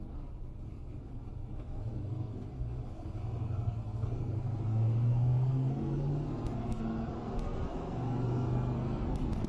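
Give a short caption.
1965 Buick Gran Sport's 401 cubic-inch nailhead V8 pulling the car along, heard from inside the cabin.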